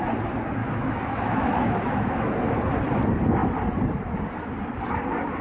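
IAR 330 Puma military helicopter flying past: steady rotor and twin Turbomeca Turmo turboshaft noise, with a fine low pulsing from the blades.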